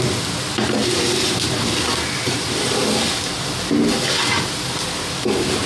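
Colocasia (arbi) pieces sizzling in oil in a non-stick frying pan while a steel spoon stirs them through spice powder, scraping and knocking against the pan several times over a steady frying hiss.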